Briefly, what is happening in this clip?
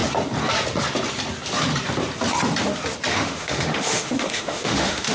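Dogs play-fighting: a quick, irregular run of short growls and scuffles on wooden decking.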